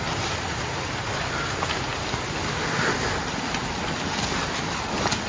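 Steady rushing of water, a river or falls mixed with rain, with a few faint taps over it.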